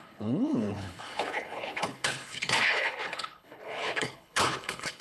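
A fingerboard (finger skateboard) rolling, scraping and clacking on a wooden ledge and plywood tabletop: several sharp clacks of the board hitting the wood with rolling and grinding noise between them.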